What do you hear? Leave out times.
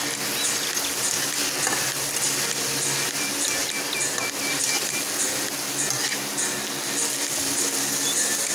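Chopped onions sizzling as they sauté in an aluminium wok.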